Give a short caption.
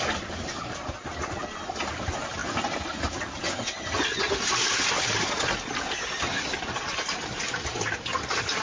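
A group of young pigs jostling at a rubber tub, slurping and chomping wet feed, with a steady clatter of small wet clicks.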